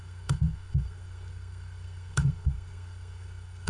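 Computer mouse buttons clicking: three quick press-and-release pairs spread across a few seconds, over a steady low electrical hum.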